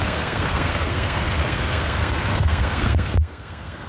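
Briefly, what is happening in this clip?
Steady outdoor street noise: a hiss over a low rumble, with a few short knocks.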